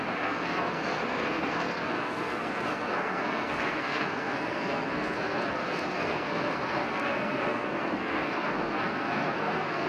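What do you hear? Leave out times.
Two Swiss steam locomotives, a C 5/6 and an A 3/5, working hard up the grade at the head of a train: a steady roar of exhaust and rolling train.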